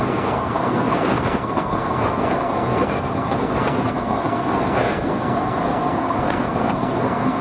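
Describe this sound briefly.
Steady running noise of a moving vehicle with wind on the microphone: a constant hum that holds one pitch throughout over rushing noise, with a few light ticks.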